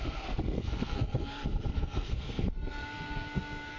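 Minelab Explorer SE metal detector giving a wavering tone twice as the coil is swept back and forth over a buried target, then holding a steady tone for the last second or so as the target is pinpointed. Heavy wind rumble on the microphone.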